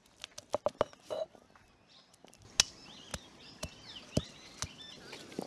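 Peeled soaked almonds cracking and crunching under a stone roller on an ammi grinding stone: a string of sharp, irregular snaps, the loudest a little past halfway.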